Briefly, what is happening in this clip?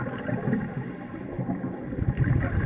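Scuba regulator breathing heard underwater.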